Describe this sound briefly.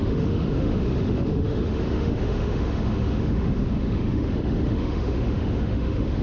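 Motorcycle cruising steadily: a constant engine drone mixed with heavy wind rush on the microphone.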